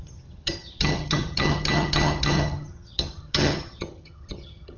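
Hammer striking a pin punch to drive a rusted pin out of an old airgun's trigger housing: a quick run of about eight metallic taps, then a few slower, spaced ones.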